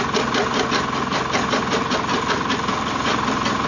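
Diesel-driven jaw crusher at work: a steady engine drone under an irregular clatter of stone being crushed and gravel pouring out of the discharge.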